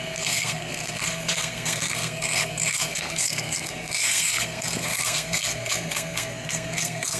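Granulated sugar pouring into a plastic blender jar: a faint, uneven hiss and patter of grains with many small scratchy clicks.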